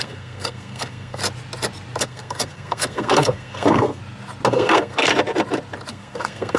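Small metallic clicks and scrapes as a locking nut is spun by hand onto the threaded adjuster rod of an emergency brake cable, with a cluster of louder knocks and scrapes from about three to five seconds in.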